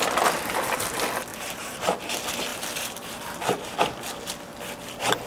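Chef's knife cutting through napa cabbage kimchi on a wooden cutting board: scattered, irregular soft knife strikes through the wet leaves, with light plastic crinkling from a disposable glove and bag.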